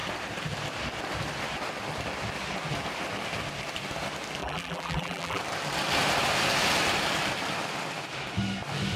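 A long string of firecrackers going off in a dense, continuous crackle, loudest about five and a half to six and a half seconds in.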